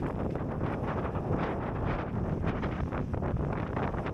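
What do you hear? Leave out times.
Mountain bike descending a rough dry dirt singletrack at speed: heavy wind noise on the camera's microphone over tyre rumble, with frequent short knocks and rattles as the bike hits bumps.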